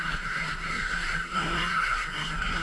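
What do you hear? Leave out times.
Ice racing kart's engine, close to the onboard camera, running hard at high revs and dropping in pitch for a moment several times before climbing again, as the driver lifts for corners and accelerates out.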